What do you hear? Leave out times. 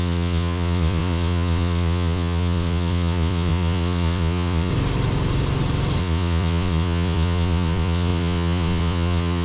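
Helicopter engine and rotor running steadily: a constant loud drone with a strong low hum.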